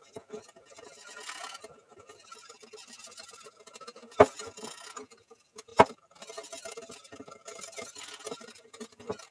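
A wire whisk beating flour into cream and milk in a bowl to a smooth, lump-free batter: quick light clicking and scraping of the wires against the bowl, with two sharp knocks about four and a half and six seconds in.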